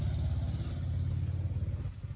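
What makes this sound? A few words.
vehicle engine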